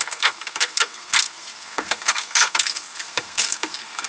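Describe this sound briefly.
Quick, irregular clicks and light rattles from hands working the side panels and their fasteners loose from a van's bare sheet-metal wall.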